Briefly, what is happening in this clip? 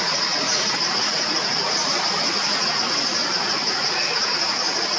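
Steady, high-pitched insect chorus at night, an even fast trill held at one pitch, over a constant hiss.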